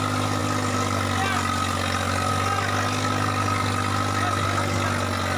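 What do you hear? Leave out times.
Eicher tractor's diesel engine running steadily while pulling a heavy load, with crowd voices around it.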